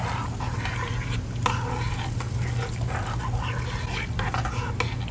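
A metal spoon stirring coconut milk into a pot of water and peas: liquid sloshing, with irregular light scrapes and taps of the spoon in the pot, over a steady low hum.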